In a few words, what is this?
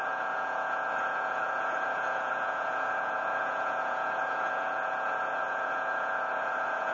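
boat motor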